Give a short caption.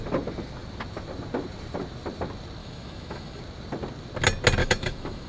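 Light clinks and knocks of a small metal griddle plate being set on an alcohol stove's pot stand and chestnuts being laid on it.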